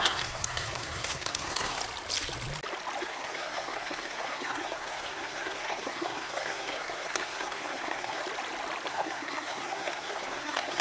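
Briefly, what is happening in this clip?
Small forest stream running over rocks: a steady trickling, babbling rush.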